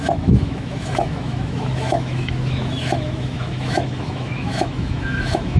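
Cleaver chopping lemongrass stalks on a thick round wooden chopping block, a sharp knock about once a second.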